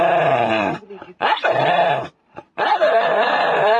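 A dog howling: three long, wavering howls that rise and fall in pitch, the last one cutting off suddenly.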